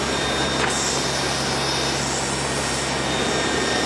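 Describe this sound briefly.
Aircraft engines droning at a steady level: a constant low hum with a few steady tones over an even wash of rushing noise.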